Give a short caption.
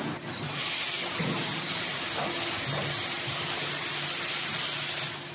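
Cutting-disc making machine running with a steady hum.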